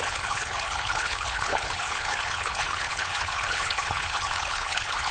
Berlin Buch - Zick-Zack-Graben, ditch drins into water pipe
Water from ditch drains into canal pipe, which ensures eco-connectivity between habitats. Distant drone of the nearby Autobahn
The Moorlinse pond is drained by the zigzag ditch (Zick-Zack-Graben) after snowmelt or heavy rainfall to such an extent that the road next to it is no longer flooded. In 2009, a sill was completed at the beginning of the ditch so that, on the other hand, complete drainage of the Moorlinse can no longer occur. The ditch itself, as part of the former Rieselfelder drainage system, first runs off the Moorlinse to the southwest and, after its namesake zigzag course, flows into the "Graben 1 Buch", which in turn flows into the Lietzengraben.
(Sony PCM D50)
Deutschland, 23 January 2022